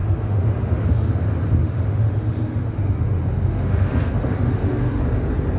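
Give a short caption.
Steady road traffic noise with a low engine rumble.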